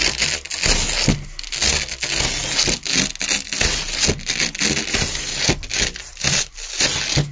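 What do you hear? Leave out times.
Hook-and-loop (Velcro) strips being peeled off a board, with a crisp ripping sound.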